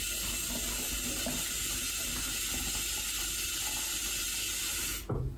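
Water from a kitchen tap running into a plastic shaker bottle, topping it up, a steady hiss that cuts off suddenly near the end as the tap is shut.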